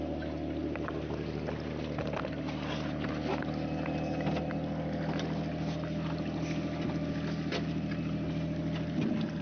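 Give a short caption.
Boat's outboard engine running.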